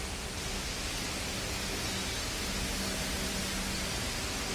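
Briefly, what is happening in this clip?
R44 Staten Island Railway subway train rolling slowly along the platform: a steady rumble and hiss of wheels on rail.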